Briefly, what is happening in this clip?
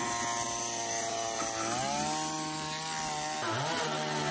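Power saw cutting through an old wooden roof rafter. The motor's pitch drops and rises several times as the blade bites and frees.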